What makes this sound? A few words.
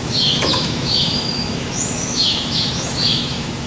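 bird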